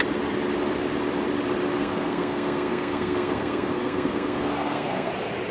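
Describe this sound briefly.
Steady mechanical hum of the running Hyundai Sonata, heard inside its cabin.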